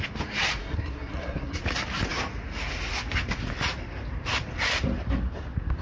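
Irregular close-up scuffing and rustling with a few soft knocks, from a dog mouthing and tugging a rubber-soled shoe and shifting its paws on tile.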